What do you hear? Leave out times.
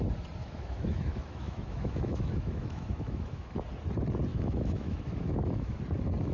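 City street ambience: car traffic on a wet road.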